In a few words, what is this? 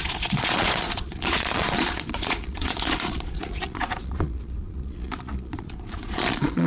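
card wrapper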